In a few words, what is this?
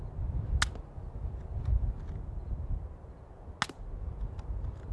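suppressed rifle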